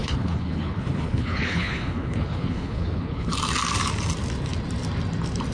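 Crisp crunches of a breaded, deep-fried onion ring being bitten into, a few short bites with the loudest about three and a half seconds in, over a low steady background rumble.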